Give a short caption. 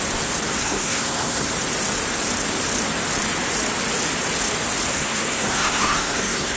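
Steady, high-pitched chorus of chirping insects used as background ambience.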